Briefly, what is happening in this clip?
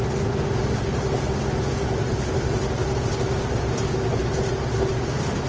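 1978 GMC Suburban's stock 350 V8 with dual glasspack mufflers running while the truck is driven, a steady low exhaust drone.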